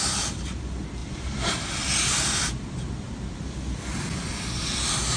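Packed kinetic sand being cut and scraped apart by hand: three soft, hissing, gritty swishes, each about a second long, as the grains crumble away from the block.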